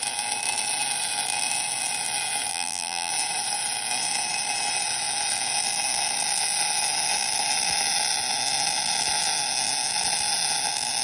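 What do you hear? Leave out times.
Arc welding.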